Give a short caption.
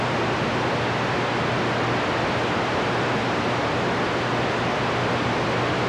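Steady hiss of static from a radio receiver on the 28 MHz band with no station coming through.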